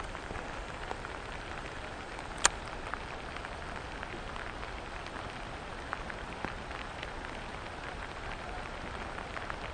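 Steady rain falling on a lake, an even hiss sprinkled with small drop ticks, with one sharper tick a little under two and a half seconds in.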